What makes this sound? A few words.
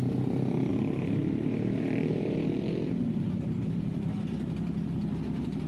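motorcycle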